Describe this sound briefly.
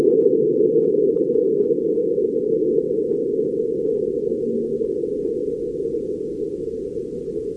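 Seismometer recording of a marsquake converted to sound: a low rumble that slowly fades.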